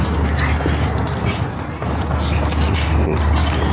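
Light jingling and clicking of dog-leash hardware and footsteps on a concrete sidewalk over a low steady rumble, with one brief voice-like sound about three seconds in.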